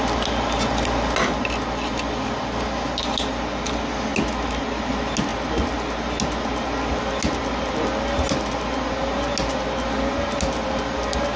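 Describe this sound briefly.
Capacitor discharge spot welder pulsing through a rolling copper-wheel electrode.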